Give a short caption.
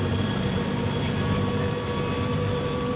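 MCW Metrobus's Cummins diesel engine and driveline running steadily with the bus under way.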